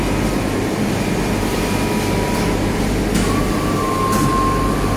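Steady mechanical hum of running machinery with a low rumble and a thin high tone that grows louder a little past halfway, and two light clicks near the end.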